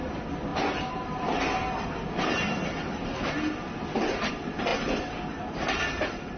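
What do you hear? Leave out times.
Tezgam express passenger coach rolling slowly over the track, heard from its open doorway: a steady rumble broken by irregular clacks of the wheels over rail joints.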